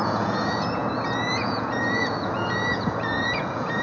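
Many short bird calls repeating a few times a second over a steady background rush.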